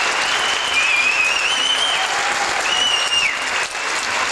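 Large audience applauding loudly and steadily after a speech, with several long, high, wavering whistles from the crowd.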